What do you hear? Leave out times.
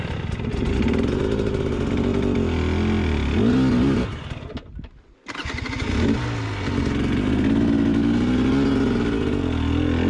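Dirt bike engine revving in repeated short bursts and dropping back, the pitch climbing and falling with the throttle.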